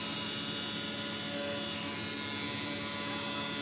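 Cordless 36-volt battery pressure washer running steadily: the pump motor's constant hum together with the hiss of its water spray.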